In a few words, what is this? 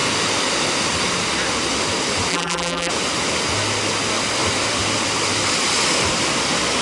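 water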